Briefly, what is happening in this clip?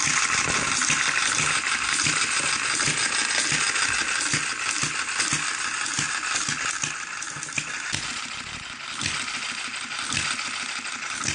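One-third scale model New Holland gas engine running, with a steady rapid clatter of sharp metallic clicks and rattles over a constant hiss.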